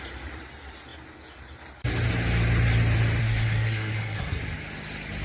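A steady low engine hum, like a motor vehicle, that cuts in suddenly about one and a half seconds in over outdoor background noise and eases slightly near the end.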